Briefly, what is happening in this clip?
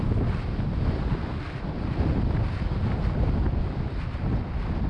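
Loud, steady wind buffeting the microphone of a camera worn by a rider on a moving horse: a low, rushing rumble with irregular gusts and knocks.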